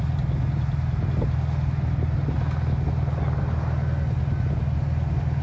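A trophy truck's big engine idling steadily, with a low, even sound that does not change.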